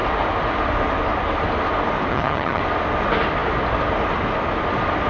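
ICE high-speed train running at speed: a steady rushing rumble with a steady high whine over it.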